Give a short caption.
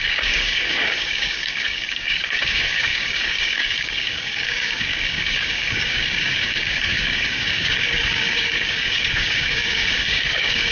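Mountain bike riding over rocky trail, its frame, chain and parts rattling and clicking with each rock and bump, over a steady high-pitched hiss.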